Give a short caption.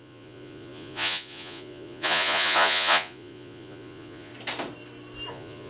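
Emco V13 metal lathe winding down as the spindle is stopped after reaming.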